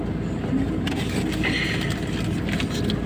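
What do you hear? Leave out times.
Steady low hum of a car idling, heard from inside the cabin.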